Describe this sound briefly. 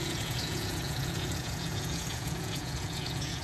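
Steady hiss and hum from inside a hot oven where chickens are roasting over potatoes: juices and fat sizzling in the roasting tray over the low hum of the running oven.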